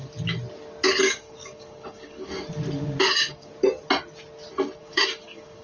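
Metal cutlery clinking against a ceramic plate while noodles are tossed and lifted: about seven short, sharp clinks spaced irregularly, over a faint steady hum.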